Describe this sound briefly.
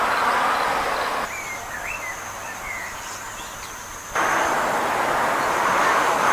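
Outdoor wetland ambience: a steady background of open-air noise.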